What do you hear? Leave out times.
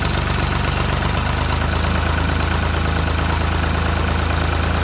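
Farm tractor engine running steadily, heard from the driver's seat close to its upright exhaust muffler while it carries a round bale on the front loader.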